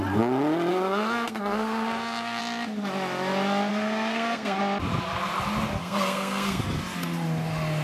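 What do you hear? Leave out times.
Rally car engine revving hard, its pitch rising and falling with throttle and gear changes.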